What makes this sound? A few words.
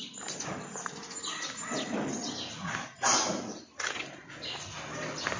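footsteps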